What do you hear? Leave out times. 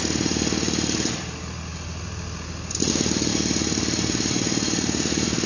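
Blue Bird Vision school bus engine idling with a rough, clattering running sound.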